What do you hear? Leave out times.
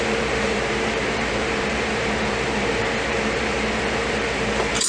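Sharp metallic clinks from the steel exhaust pipe and its hanger as the rubber exhaust hanger is worked off by hand.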